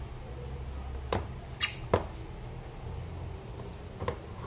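A few short, sharp clicks and taps of handling, the loudest about two seconds in, over a quiet room.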